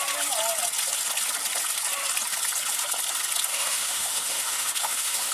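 A steady jet of water from a pipe splashing continuously into pond water.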